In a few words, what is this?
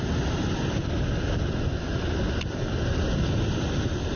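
spillway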